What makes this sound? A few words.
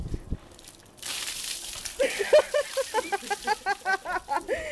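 water splash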